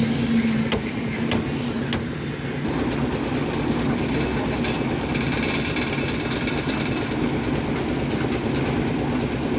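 Engine of a concrete machine running steadily. Its sound turns coarser about three seconds in. Three sharp clinks come in the first couple of seconds.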